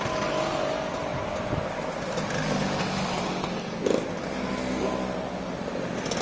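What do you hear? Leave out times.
A stream of motor scooters riding past one after another, their small engines buzzing, with the engine note swelling and fading as each group goes by.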